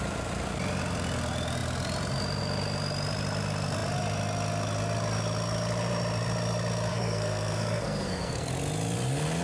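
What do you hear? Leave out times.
Off-road 4x4 engines running under load in deep mud.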